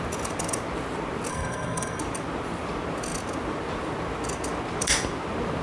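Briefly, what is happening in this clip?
Large steel tailor's scissors cutting through folded black fabric: a run of faint, crisp snips.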